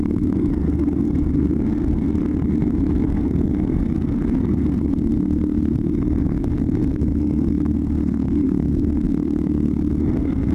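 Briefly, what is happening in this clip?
Polaris Predator 500 ATV's single-cylinder four-stroke engine running steadily at riding speed, heard from a helmet-mounted camera.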